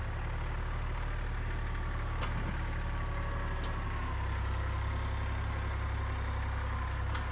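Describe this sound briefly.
Kubota compact tractor's diesel engine running steadily under load as its front loader pushes through a brush pile, with a faint whine drifting in pitch.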